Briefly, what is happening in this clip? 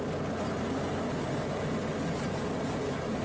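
Railway speeders (small motorized track cars) running along the rails, heard from aboard one: a steady, loud mix of engine noise and wheels on the track.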